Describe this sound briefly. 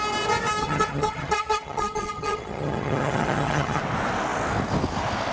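Lorry air horns blowing in long blasts, several at once, over the diesel engines and tyre noise of heavy trucks driving past.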